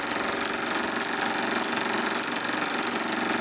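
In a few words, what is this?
film projector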